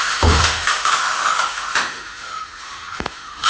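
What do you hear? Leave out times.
Toy stunt car's small electric motor and plastic gears whirring as it drives over a tiled floor, with a couple of sharp knocks as it hits the wall and tips about.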